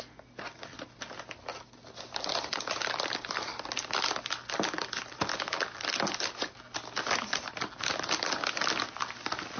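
Clear plastic bag crinkling and tearing as a catheter kit is pulled out of it: irregular crackles, sparse at first and busier from about one and a half seconds in.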